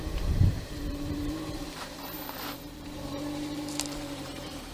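Car engine running steadily, with low rumbling thumps in the first second.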